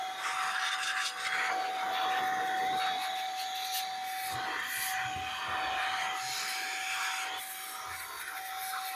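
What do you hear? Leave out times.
Cordless electric air duster running, its small motor giving a steady high whine over a rushing hiss of blown air as it blows dust out of a desktop computer case.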